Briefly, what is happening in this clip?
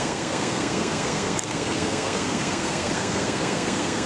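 Spring-fed stream water rushing steadily over rocks, a constant even noise.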